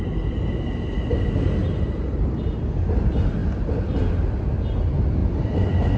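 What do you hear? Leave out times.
Electric commuter train rolling slowly along the station track with a heavy low rumble, wind buffeting the microphone.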